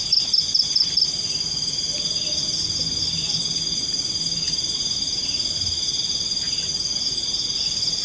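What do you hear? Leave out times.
A night insect chorus of crickets trilling steadily at a high pitch.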